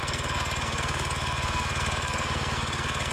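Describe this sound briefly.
Small gasoline engine of a Woodland Mills portable bandsaw mill running steadily.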